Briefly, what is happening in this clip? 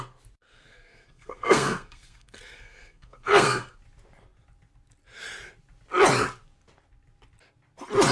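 A person coughing over and over.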